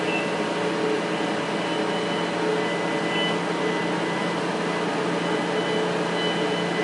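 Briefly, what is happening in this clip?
Steady hum and hiss of running lab equipment, with a few faint high whines that fade in and out.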